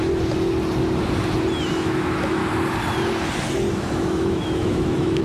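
Inmotion V12 electric unicycle riding on wet pavement: a steady motor hum over tyre and wind rush. A car swishes past on the wet road alongside about three and a half seconds in.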